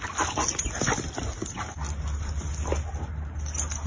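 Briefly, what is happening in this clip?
Dogs moving about close by: scuffling paws and footsteps on dry dirt and grass.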